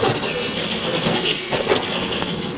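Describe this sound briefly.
Radio-controlled monster trucks racing on a dirt track: their motors whine, rising and falling, over a steady rumble of tyres on dirt.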